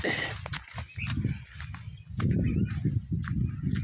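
Irregular low rumbling with a few faint clicks, the handling and wind noise of a hand-held phone microphone carried by someone walking.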